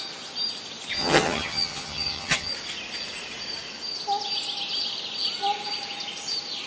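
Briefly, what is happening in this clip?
Forest ambience of birds chirping and calling.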